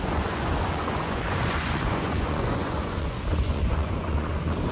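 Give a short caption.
Small waves washing up a sandy beach, with wind buffeting the microphone in a steady low rumble.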